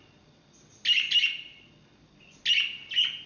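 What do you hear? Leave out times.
English budgie (show-type budgerigar) calling in a dense run of chirps and squawks, loud but not high-pitched.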